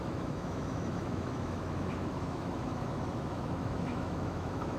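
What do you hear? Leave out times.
Sightseeing tour boat under way: its engine drones steadily under the wash of water and wind.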